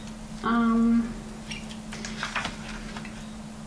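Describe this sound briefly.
Paper handling at a desk: a bundle of shop receipts rustling in the hand and a page of a spiral-bound planner being lifted and turned.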